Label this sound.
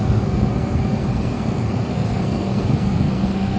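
truck engine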